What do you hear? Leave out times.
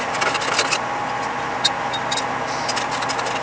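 Irregular light metal clicks and clinks of a hydraulic jack being worked to lift a truck cab, over a steady engine hum in the background.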